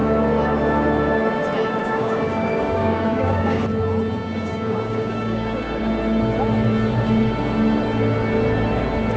Musikvereinsplatz, Wien, Австрия - Tuning
Tuning before the concert. Großer Saal
Tonkünstler-Orchester Niederösterreich
Hugh Wolff
Ligeti Prokofjew Berlioz Sound recorded on a portable Zoom h4n recorder
Wien, Austria